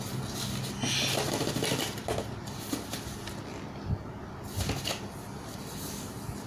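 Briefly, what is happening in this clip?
Cardboard box of a VR headset being handled and picked at with the fingers.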